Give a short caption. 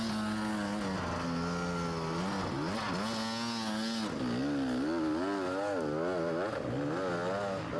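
Off-road enduro motorcycle engines revving hard and unevenly under load on a steep, loose hill climb.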